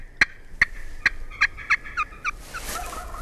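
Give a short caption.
Wild Merriam's turkey gobblers gobbling several times.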